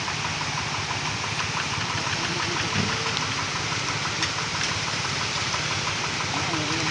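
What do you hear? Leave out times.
Irrigation water-pump engine running steadily, a continuous low hum.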